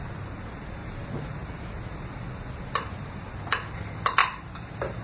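A spoon clicking and tapping against a small glass cup as gelatin that has already set is scraped out of it into a blender jar. There are about six short, light clicks, one at the start and the rest in the second half, with quiet between them.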